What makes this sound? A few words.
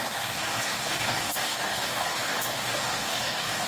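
water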